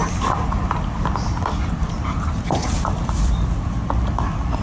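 Greyhound-cross dog mouthing and chewing a tennis ball: scattered short clicks and mouth noises, sharpest about a second and a half and about two and a half seconds in, over a steady low rumble.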